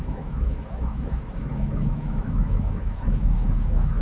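Sharpened charcoal pencil scratching across layout paper in a quick run of short strokes, about four or five a second, over a low steady room rumble.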